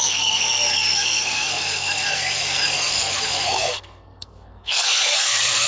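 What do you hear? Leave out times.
DeWalt cordless drill boring an auger bit into the base of a large wooden carving.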